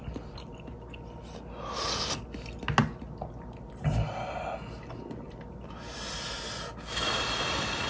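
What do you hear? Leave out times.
Close-miked chewing of instant ramen noodles.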